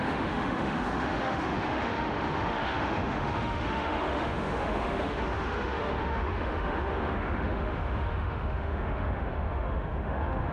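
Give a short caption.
Airbus A320's twin jet engines spooling up to takeoff thrust and running at full power through the takeoff roll.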